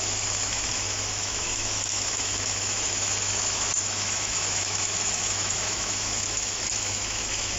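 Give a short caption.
Stir-fried rice noodles and vegetables sizzling softly in a hot wok.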